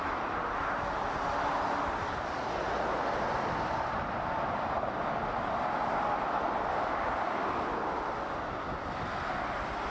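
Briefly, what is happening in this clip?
Steady road traffic on a dual carriageway: lorries and cars passing, a continuous blend of tyre and engine noise with no single pass standing out.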